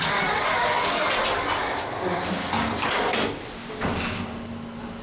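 Vintage Dover elevator starting a run after its floor button is pressed: the doors slide shut with a rumble, a louder clunk follows about three seconds in, and a steady low hum sets in as the car begins to move.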